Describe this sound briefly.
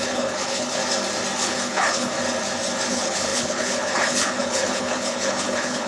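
Electric meat grinder running steadily as it minces fatty pork through its finest plate.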